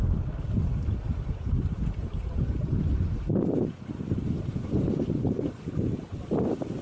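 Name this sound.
wind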